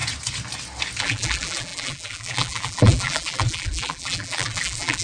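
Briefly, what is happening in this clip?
Silicone spatula stirring and slapping thick cornmeal porridge (banosh) in a frying pan.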